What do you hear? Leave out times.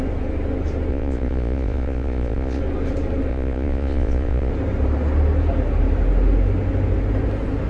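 Steady engine and road drone of a double-decker bus on the move, heard from inside the upper deck.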